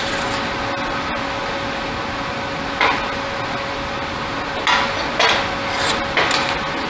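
A few short, sharp metallic clinks as a steel card scraper is handled at a bench vise and laid on the wooden bench top: one about two and a half seconds in, then four more in quick succession near the end. A faint steady hum runs underneath.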